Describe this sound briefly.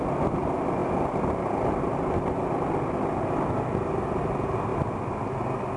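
Motorcycle engine running steadily under way, heard from on the bike, with road noise.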